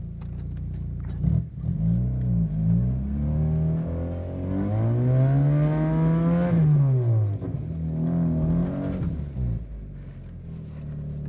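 First-generation Mazda Miata's four-cylinder engine revving while the car is stuck in deep snow, trying to reverse out. A few short blips, then one long rev that climbs and falls back about midway, a shorter rev after it, then a lower steady run.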